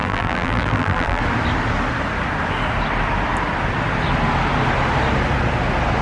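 Steady road traffic noise, a continuous rush of passing cars from a street.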